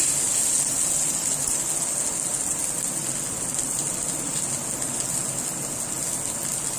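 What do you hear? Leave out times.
Ragi dosa sizzling on a hot flat dosa griddle just after being flipped: a steady hiss that slowly grows quieter.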